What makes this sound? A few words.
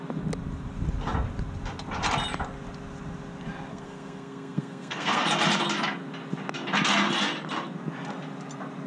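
chain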